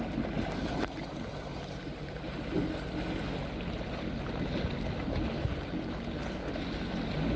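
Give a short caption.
Jet ski engine running steadily while under way, with wind buffeting the microphone and water rushing past the hull.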